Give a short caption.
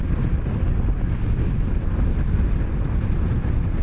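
Kymco Xciting 500 maxiscooter riding at speed: a loud, steady rush of wind on the microphone with engine and road noise beneath it.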